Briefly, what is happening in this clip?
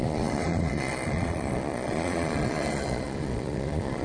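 Wren 80i gas turbine of a radio-controlled jet boat running at about a quarter throttle as the boat speeds past.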